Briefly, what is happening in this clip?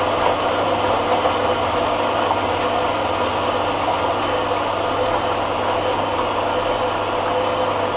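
Hoover A8506 washer-dryer running during a cotton rinse: an even, unchanging mechanical hum with a low drone under it.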